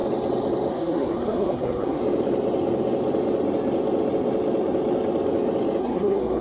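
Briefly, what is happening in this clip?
Scale RC hydraulic excavator (long-reach CAT model) running its hydraulic pump: a steady mechanical hum with a held pitch as the boom swings and lifts a loaded bucket.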